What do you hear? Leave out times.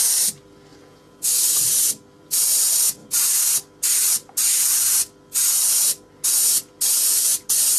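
Airbrush spraying paint: a loud hiss of air broken into many short bursts as the trigger is pressed and released.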